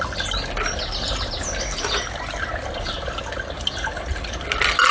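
Shaken creamy cocktail strained from a copper cocktail shaker over ice into a glass, trickling and dripping faintly. A single sharp knock comes about five seconds in.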